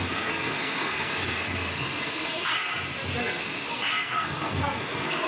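Steady workshop machine noise: a low rumble with an uneven beat and a hiss that swells for a couple of seconds about half a second in, then again near the end.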